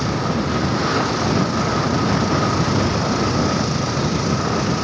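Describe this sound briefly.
Motorcycle riding at a steady speed on an open road: an unbroken rush of engine, tyre and wind noise, with a thin steady whine above it.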